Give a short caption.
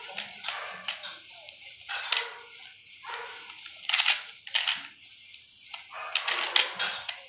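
Plastic Pyraminx puzzle being turned fast by hand: irregular runs of sharp plastic clicks as its faces snap round, broken by short pauses.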